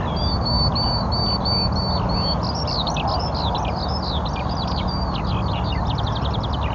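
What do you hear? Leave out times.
Many small birds chirping at once, a dense stream of quick overlapping chirps over a steady background noise.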